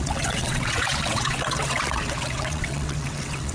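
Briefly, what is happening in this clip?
Water splashing and trickling around a person wading in a shallow, muddy stream.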